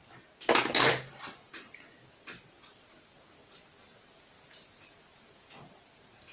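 A loud clatter of metal scissors about a second in, then scattered light clicks and ticks of small plastic and metal parts being fitted together on a 12 V air pump's power cord.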